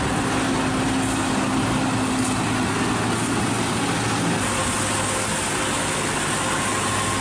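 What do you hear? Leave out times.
Iveco road sweeper truck running with its brush working the cobbled street, a steady whine over the engine.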